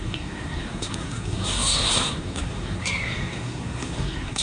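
Eating by hand: fingers mixing rice on a stainless steel plate and chewing, soft wet squishes and mouth clicks, with a brief hissing noise about two seconds in and a sharp click near the end.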